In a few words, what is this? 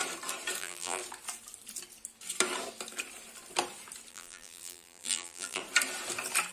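stirring spoon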